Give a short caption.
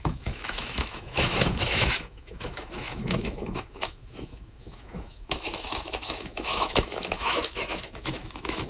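Foil booster pack and plastic hanger sleeve crinkling and rustling in short, quiet bursts as the pack is slid into the sleeve and pressed flat.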